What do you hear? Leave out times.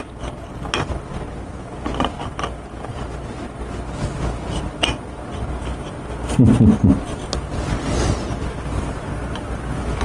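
Scattered light clicks and taps of metal engine parts being handled as a Harley Knucklehead piston is lined up on its connecting rod and its wrist pin worked into place by hand.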